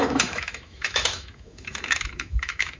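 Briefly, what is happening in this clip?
Die-cast toy cars being handled: many short clicks and taps of small metal and plastic parts being picked up and set down.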